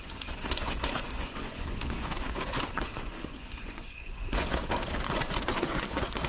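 Canyon Torque Mullet full-suspension mountain bike descending a rough downhill trail at speed: tyres rolling over dirt and rocks, with the bike clattering in quick irregular knocks over the bumps. Heavy wind rumble on the microphone runs underneath.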